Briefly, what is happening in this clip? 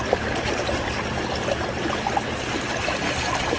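Steady rush and splash of water along a fishing kayak's hull as it runs at full throttle under an electric outboard, about 5.5 mph.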